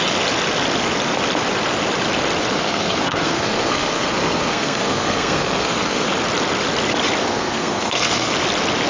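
Water running from a garden hose, a faint steady rush that swells briefly near the start and again near the end. A single sharp click about three seconds in.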